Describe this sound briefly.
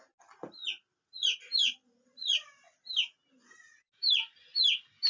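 A chicken peeping.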